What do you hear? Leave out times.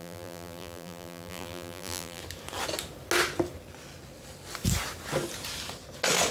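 Handling of a vinyl peel-and-stick floor tile: scattered rustles and taps as it is picked up, flexed and laid back down.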